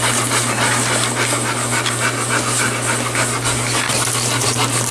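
Adult golden retriever panting steadily with its mouth open, over a steady low hum.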